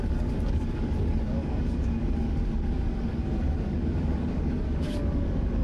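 Volvo B7TL double-decker bus heard from inside while under way: its six-cylinder diesel engine and the road noise make a steady low rumble, with a faint whine slowly falling in pitch and a few light rattles.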